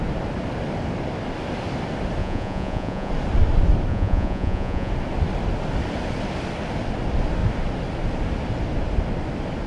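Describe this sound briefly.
Urriðafoss waterfall and rapids: a steady, loud rush of heavy falling and churning water.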